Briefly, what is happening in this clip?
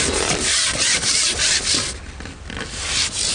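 Long carbon fishing pole being shipped back, sliding and scraping through the angler's hands and over its support.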